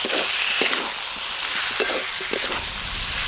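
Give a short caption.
Potatoes and pointed gourd sizzling in hot spiced oil in a wok.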